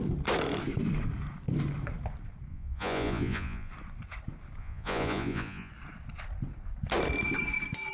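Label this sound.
rifle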